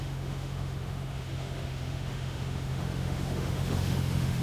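Truck engine running steadily as the truck drives through floodwater, a low hum with a wash of water and air noise over it, growing slightly louder near the end.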